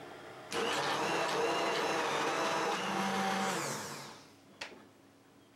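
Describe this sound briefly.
Handheld immersion blender running in a pot of mushroom soup, puréeing it: a soft whirr.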